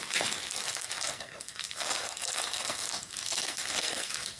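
Plastic packaging being handled, crinkling and rustling in a run of irregular crackles.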